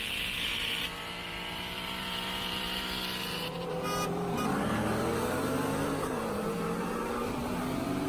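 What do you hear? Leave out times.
Modified performance cars' engines at full throttle in a roll race, heard from inside one of the racing cars. Engine pitch climbs and falls back at gear changes, over a strong high hiss of wind and road.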